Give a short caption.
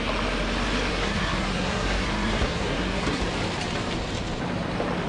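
Toyota Fortuner 2.8 four-cylinder turbodiesel 4x4 towing an off-road caravan driving past on a dirt track.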